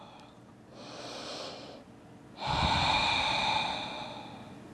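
A woman breathing deeply while holding a seated forward-fold stretch. A soft inhale comes about a second in, then a louder, longer exhale starts just before three seconds and fades out over about a second and a half.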